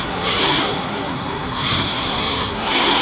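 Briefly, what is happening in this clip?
A person breathing close to the microphone.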